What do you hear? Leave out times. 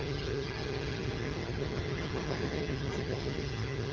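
Norfolk Southern coal train's freight cars rolling past close by: a steady rumble with wheels clattering over the rail joints.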